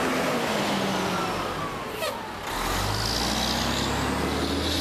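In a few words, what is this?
siren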